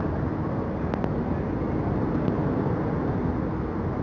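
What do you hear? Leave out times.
Steady rumble of an Alstom-built NS-16 metro train running at an underground station platform.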